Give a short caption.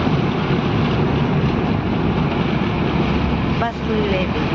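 Steady road, tyre and engine noise heard from inside a Suzuki car driving at speed on a highway, with some wind.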